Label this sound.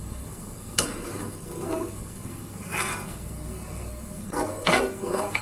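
ladle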